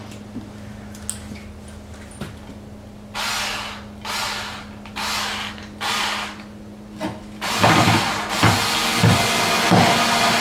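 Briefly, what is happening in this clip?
Cordless screw gun driving screws up into a car's front splitter to snug them.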